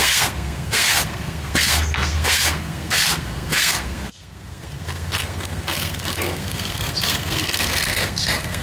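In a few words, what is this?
craft knife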